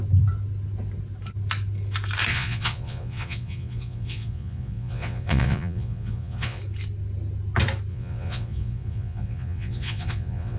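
Irregular clicks and knocks of hands working with kitchen things, with four louder knocks among them, over a steady low hum.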